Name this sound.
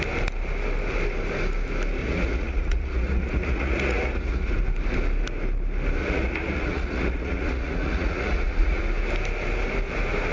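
race car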